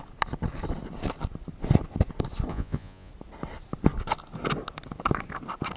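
Handling noise close to the microphone: a toddler's hand grabbing and rubbing at the camera, giving scattered taps, clicks and scrapes.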